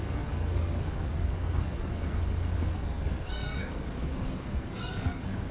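A kitten swimming in a river mewing: three short high-pitched cries a second or so apart in the second half, over a steady low rumble.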